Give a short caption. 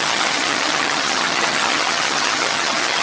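Small waterfall in a forest creek spilling over rocks: a steady, unbroken rush and splash of water.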